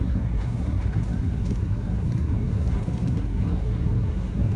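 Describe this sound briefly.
Cabin noise of a Boeing 757-300 on its takeoff run and climb-out: the jet engines at takeoff power, a loud steady noise with a heavy low rumble and a few faint steady tones.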